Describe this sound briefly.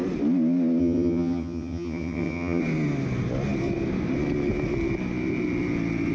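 Several motocross motorcycle engines running at once, their pitch rising and falling repeatedly as the throttles open and close.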